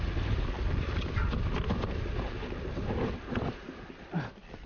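Wind buffeting the microphone on a moving mountain bike, with tyre noise and scattered clicks and rattles from the bike over a wet, rocky trail. The noise dips about four seconds in.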